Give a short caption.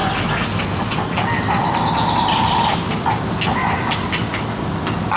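Wetland birdsong: faint chirps and short ticks from small birds.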